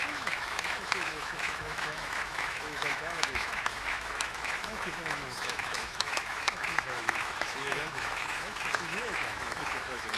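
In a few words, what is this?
applause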